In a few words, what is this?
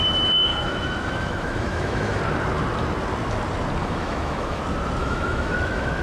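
siren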